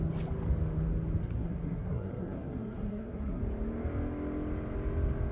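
A motor engine droning steadily, its pitch drifting slowly and rising slightly about four seconds in.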